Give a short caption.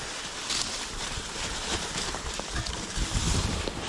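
Mountain bike tyres rolling and crunching over dry fallen leaves and twigs, with the bike rattling.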